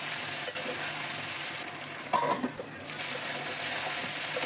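Chicken curry sizzling in a metal wok while a metal spatula stirs it, with a sharp knock of the spatula against the pan about halfway through.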